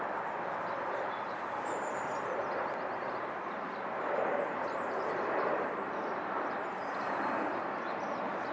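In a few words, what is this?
jet airliner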